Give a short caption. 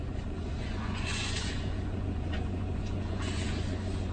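Motorhome engine idling steadily with a low hum, with three short soft hisses along the way.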